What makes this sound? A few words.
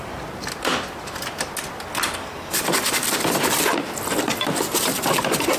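parts washer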